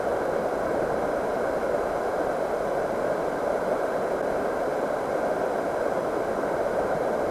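Steady, muffled water noise picked up by a submerged camera, an even dull hiss with nothing standing out.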